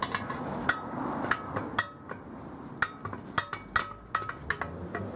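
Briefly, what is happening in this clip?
Steel tyre levers clinking and knocking against a Series Land Rover steel wheel rim as a tyre bead is levered over it: many sharp metallic clinks at irregular intervals, some with a short ring.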